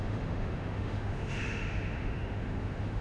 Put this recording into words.
former ndsm shipyard, someone busy with a grinder, magpies (?) on the rattling glass roof, the city, the county & me: june 18, 2014